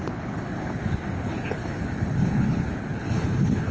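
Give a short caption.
Electric ducted fan of a 90 mm RC F-104 Starfighter jet running in flight, a thin high whine that falls slowly in pitch over a rushing noise.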